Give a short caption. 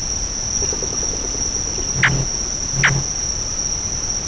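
A steady, high-pitched chorus of crickets trilling without a break.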